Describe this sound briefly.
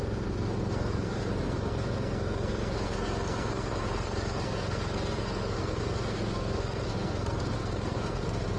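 Small pull-started engine running steadily at a constant speed, a continuous even drone.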